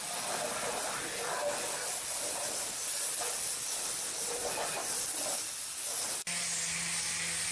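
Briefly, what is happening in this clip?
Stone edge-grinding machine running along a granite countertop strip: a loud hissing grind that swells and fades as the head works the edge.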